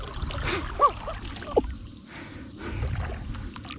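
Water lapping and sloshing around a kayak with a steady low rumble, broken by a few short chirp-like tones that rise and fall about one and nearly two seconds in.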